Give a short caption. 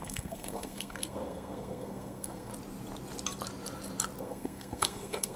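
Close-miked open-mouth chewing of tteokgalbi, a Korean grilled minced-beef patty: wet smacking with many sharp, irregular mouth clicks.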